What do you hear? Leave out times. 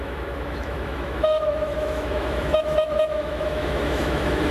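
TEP70BS diesel passenger locomotive approaching and passing under a steady low engine rumble that grows louder.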